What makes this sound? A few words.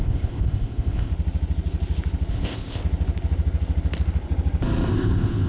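motorcycle engine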